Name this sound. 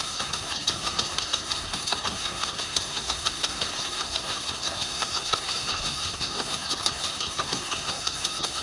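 boat motor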